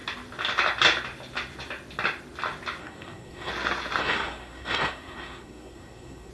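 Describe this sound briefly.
Plastic snack bag of kaki no tane rice crackers crinkling and rustling in bursts as it is handled.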